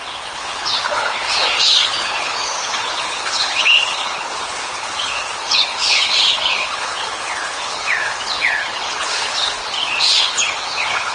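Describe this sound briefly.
Small birds chirping and twittering in short, quick calls scattered throughout, over a steady background hiss.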